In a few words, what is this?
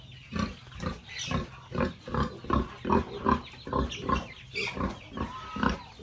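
pig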